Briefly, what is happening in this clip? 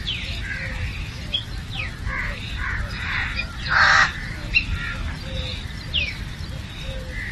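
Crows cawing, faint, in short runs.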